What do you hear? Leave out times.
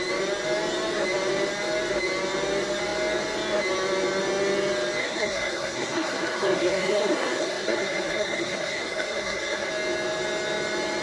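Superkart's two-stroke racing engine running hard, heard onboard. The pitch holds fairly steady for long stretches with small dips, drops lower for a while in the latter part.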